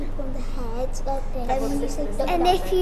Playground talking games with 1/2H
UK, 8 March 2011, ~11:00